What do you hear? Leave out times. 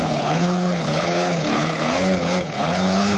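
Twin-cylinder DA 120cc petrol engine and propeller of a large radio-controlled Extra 300 aerobatic model.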